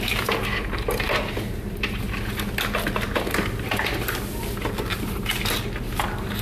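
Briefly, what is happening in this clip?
Irregular clicks, light knocks and rustling as a fuel rail carrying its injectors is handled and pressed into place on an LQ4 V8's intake manifold.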